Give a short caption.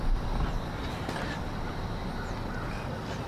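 Hydraulic oil being poured from a pail into a funnel on an excavator's hydraulic tank.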